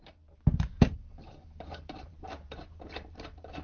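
Air impact wrench on a lawnmower blade bolt: two short bursts about a second in, then a run of quick metallic scraping and clicking as the bolt and the steel blade work loose and come off.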